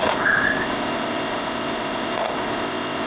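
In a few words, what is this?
computer mouse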